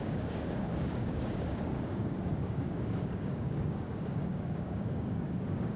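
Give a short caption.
CDC diesel railcar commuter train rumbling across a railway bridge overhead.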